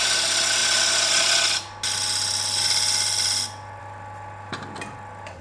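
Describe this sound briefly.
Turning tool cutting into a spinning wood blank on a wood lathe: a steady hiss of shavings over the lathe motor's hum.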